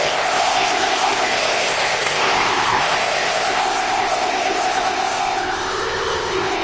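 FPV racing quadcopter's electric motors and propellers whining, several tones together that dip and rise in pitch as the throttle changes, over a rushing noise.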